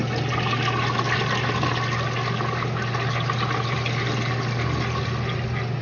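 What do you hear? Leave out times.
A toilet flushing.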